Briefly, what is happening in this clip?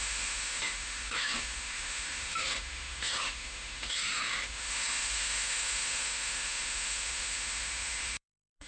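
Shredded papaya and tiny shrimp sizzling in a hot metal wok, a steady hiss, with a metal spatula scraping and knocking against the wok as the food is stirred and scooped onto a plate.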